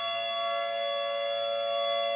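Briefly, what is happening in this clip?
Outdoor civil-defense warning siren holding a steady, loud two-note wail just after winding up to pitch.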